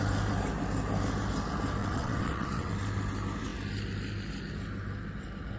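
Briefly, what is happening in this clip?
A salt-spreader truck passes close on a slushy, snow-covered road.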